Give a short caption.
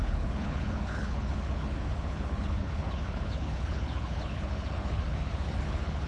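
A tugboat's diesel engine runs with a steady low rumble as its propeller churns the water.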